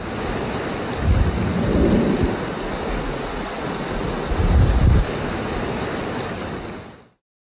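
Steady rushing water, with two deep low rumbles, the first about a second in and a louder one about four and a half seconds in. It fades in at the start and cuts off shortly before the end.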